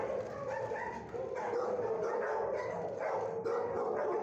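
Dogs barking and whining in an animal shelter's kennel block, one overlapping bark after another with no break.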